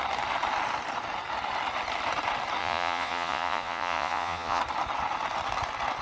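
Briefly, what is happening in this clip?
Plastic wheels of a toy car rolling and grinding over a rough concrete ledge as it is pushed by hand: a steady gritty rattle.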